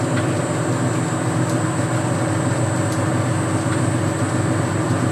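Boxford lathe running steadily under its inverter-driven variable-speed motor, the spindle turning at about 350 to 370 rpm, an even motor and drive hum with a thin high-pitched tone over it.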